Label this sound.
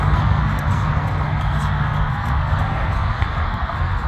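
wind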